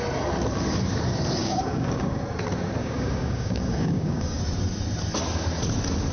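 Inline skate wheels rumbling as they roll across wooden ramps, with two sharp knocks near the end.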